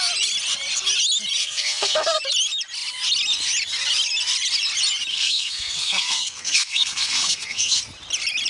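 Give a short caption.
A large flock of rainbow lorikeets screeching without pause while they feed, many shrill voices overlapping into one high, steady chatter.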